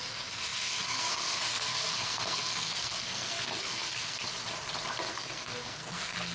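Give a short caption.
Hot cooking oil sizzling in a wok around a whole fried milkfish (bangus) as it is lifted out.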